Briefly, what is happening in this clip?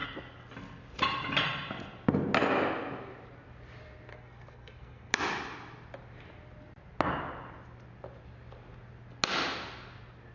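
Hand tools working the stacked leather heel of a welted shoe, nail pincers and a knife prying and cutting at the heel lifts. Small clicks come first.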